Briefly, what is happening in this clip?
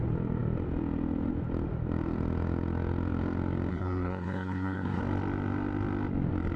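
Loud motorcycle engine running through a bare exhaust pipe with the muffler removed, while riding; its note shifts a little in pitch a few times with the throttle.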